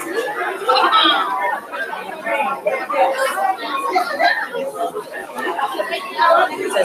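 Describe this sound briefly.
Indistinct chatter of many people talking at once.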